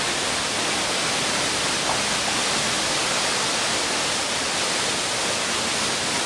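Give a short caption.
Kozjak waterfall and the stream below it rushing: a steady, even hiss of falling and running water.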